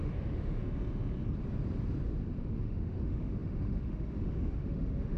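KTM 1290 Super Duke GT's V-twin engine pulling as the motorcycle accelerates gently, heard under heavy wind rush on a chest-mounted camera. One faint rising engine note near the start.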